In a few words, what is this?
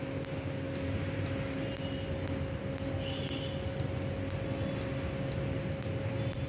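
laser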